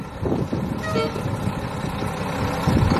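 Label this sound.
vehicle horn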